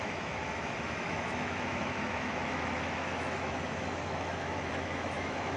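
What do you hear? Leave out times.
Hino AK8 bus's turbo-diesel engine running under way, heard from inside the cabin together with body rattles and wet-road noise.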